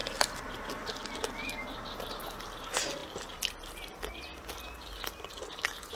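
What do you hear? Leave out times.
Close-up gnawing and chewing on bony meat, with sharp irregular clicks of teeth on bone and cartilage.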